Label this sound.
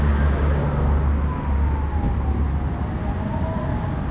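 traffic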